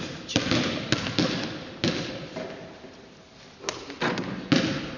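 Basketballs bouncing on a sports-hall floor: sharp thuds about every half second, each trailed by the echo of the large hall, with a lull of about two seconds midway.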